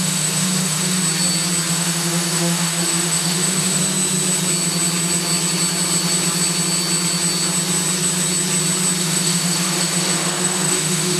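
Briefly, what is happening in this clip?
Multirotor drone's electric motors and propellers humming steadily, picked up close by its onboard camera, with a thin high whine over the drone.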